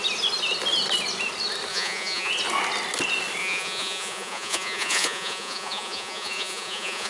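Honeybees buzzing around an open hive, single bees passing close by with brief rising and falling hums. Four sharp clicks are heard along the way.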